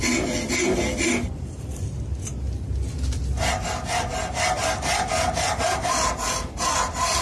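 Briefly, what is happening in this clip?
A hand file scraping in repeated strokes along a jackfruit-wood axe handle held in a vise, shaping the wood.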